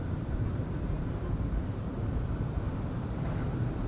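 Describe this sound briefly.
City street ambience: road traffic running steadily with a low rumble.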